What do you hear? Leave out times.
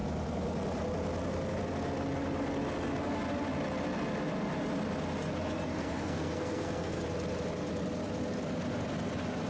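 MÁV M61 NoHAB diesel-electric locomotive with its EMD 567 two-stroke V16 engine running.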